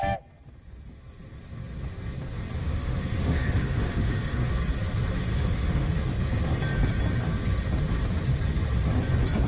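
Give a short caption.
Steam whistle of a 1915 Orenstein & Koppel steam tram locomotive.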